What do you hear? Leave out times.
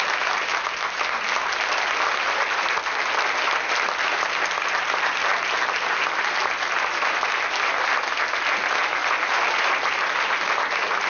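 Audience applauding: dense, even clapping that keeps up at a steady level without a break.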